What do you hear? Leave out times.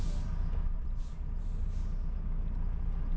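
Heavy vehicle's engine running with a steady low drone, heard from inside the cab as it creeps slowly down a ramp onto a river ferry, with several short hisses through it.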